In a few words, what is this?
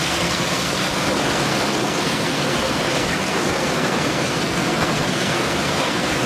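wood chipper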